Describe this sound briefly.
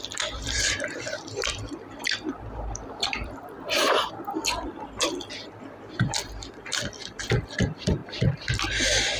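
Close-up eating sounds of someone eating snail curry with rice by hand: chewing and mouth smacks, with many small sharp clicks.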